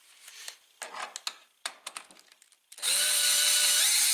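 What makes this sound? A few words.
drill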